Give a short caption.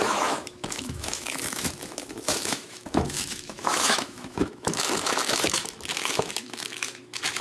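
A cardboard trading-card hobby box being torn open and its foil-wrapped card packs crinkling as they are pulled out and stacked: irregular bursts of tearing and crinkling.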